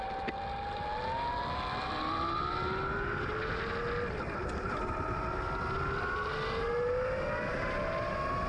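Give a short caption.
Electric motorcycle's 72-volt 3000-watt motor with integrated four-speed gearbox whining under acceleration.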